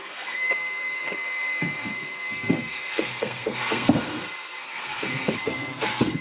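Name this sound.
power tool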